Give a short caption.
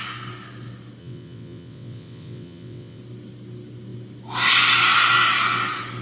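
Two forceful open-mouthed exhalations in yoga lion's breath, pushed out through the mouth.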